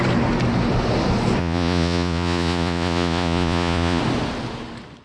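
Turbulent water rushing and churning in a dam's tailrace below a running turbine, over a steady low hum. The sound fades out to silence near the end.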